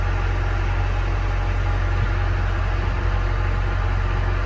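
A motor running with a steady, unchanging low hum and a noisy whirr over it.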